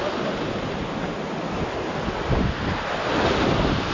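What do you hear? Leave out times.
Ocean waves breaking and washing over jetty rocks, with wind buffeting the microphone.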